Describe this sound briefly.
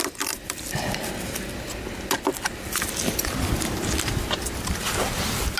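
Scattered clicks, taps and scrapes of a metal hive tool working on a wooden beehive.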